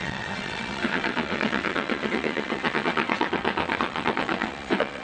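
Aerial fireworks firing: a rapid, even string of sharp pops, about ten a second, from about half a second in, then one louder bang about four and a half seconds in.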